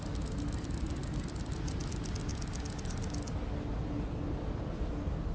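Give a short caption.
Loud, steady engine-like rumble with a low hum and rushing noise, as from a motor vehicle or boat engine.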